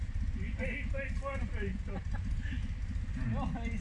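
A Steyr-Puch Haflinger's air-cooled flat-twin engine runs low and steady as the vehicle crawls down a steep, rocky off-road track, with voices talking over it.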